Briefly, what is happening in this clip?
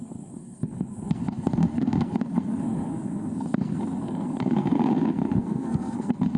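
Aerial fireworks display going off: a steady low rumble of bursts with many sharp crackles throughout.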